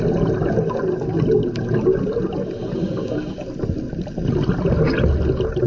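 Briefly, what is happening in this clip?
Scuba regulator underwater.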